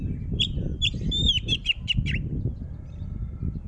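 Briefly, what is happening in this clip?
Oriental magpie-robin (kacer) singing loudly.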